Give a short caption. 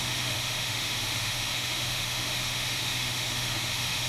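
Beriev Be-103 amphibian's twin piston engines running on final approach, with wind noise on an outside-mounted camera.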